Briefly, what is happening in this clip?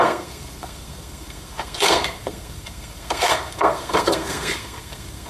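Objects being handled on a wooden workbench.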